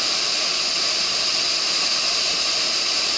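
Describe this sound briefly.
Waterfall pouring down a steep rock face: a steady rush of falling water with a bright hiss.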